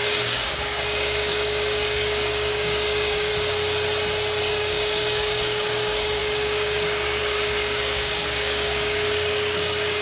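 Shop vac running steadily, sucking air through a Vinyl Vac wand as it draws the wet cleaning solution and rinse water out of a spinning vinyl record's grooves. One steady tone sits above the even rush of air.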